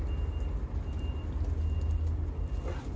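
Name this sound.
reversing alarm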